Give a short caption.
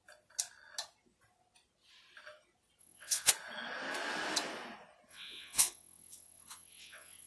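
Light plastic clicks and taps as nail swatch sticks are set down on the plastic base of a Makartt nail fan dryer.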